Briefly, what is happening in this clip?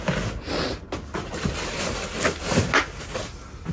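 Cardboard boxes and metal shelving being shifted and handled: scattered knocks, scrapes and rustles.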